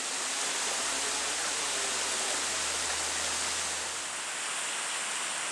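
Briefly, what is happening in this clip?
Steady rushing hiss of strong wind.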